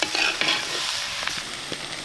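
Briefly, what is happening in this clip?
Curry ingredients frying in oil in a pan.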